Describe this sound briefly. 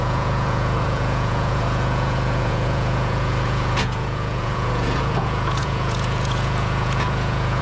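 Hydraulic log splitter's engine running steadily while a round is forced through its multi-way wedge.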